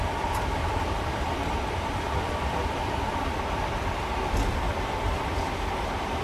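Boeing 777 flight-deck noise while taxiing: a steady low rumble with a thin steady whine on top, from the engines at idle and the airliner rolling along the taxiway.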